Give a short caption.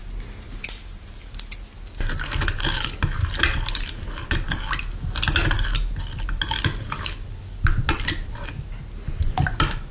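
Close-miked eating-prep sounds: a metal spoon clinking and scraping in a glass bowl of chutney, with crisp puri shells being handled. Later comes a quick run of about five sharp cracks as the fried puri shells are broken open with the fingers.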